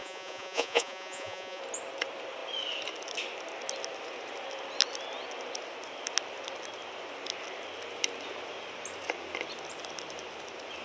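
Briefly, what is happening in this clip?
Sharp, scattered clicks of a northern cardinal cracking sunflower seeds on a feeder board close by, over steady outdoor background noise.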